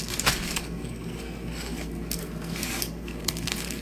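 Aluminium foil crinkling in irregular bursts as it is pulled open from around a bagel.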